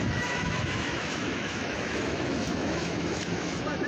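Heavy rain falling on a wet street: a steady, even rushing noise with no breaks.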